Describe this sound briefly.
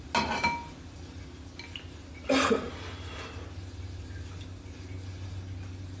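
Chopsticks and a ceramic bowl clinking against each other and the pot: three sharp clinks.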